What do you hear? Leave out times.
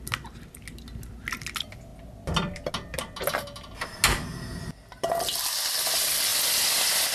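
Chinese cleaver chopping potatoes and vegetables on a camphor-wood cutting board: a long series of irregular knocks.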